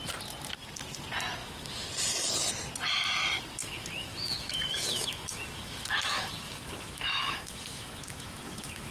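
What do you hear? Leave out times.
Short rustles and sharp crackles of dry leaf litter as hands handle small crabs, with a few faint bird chirps.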